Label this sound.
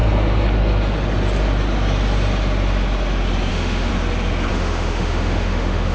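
truck engine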